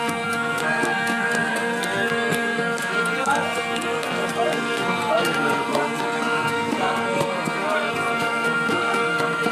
Obelių seniūnija, Lithuania - Rainbow shaman
European Rainbow Gatherings in the Baltics